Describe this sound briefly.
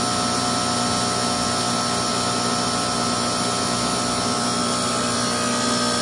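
Steady electrical buzz of a Frantz magnetic separator running, a constant whine made of several fixed tones.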